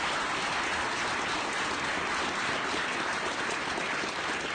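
Audience applauding loudly and steadily.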